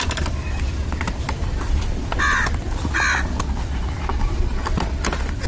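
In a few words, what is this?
screwdriver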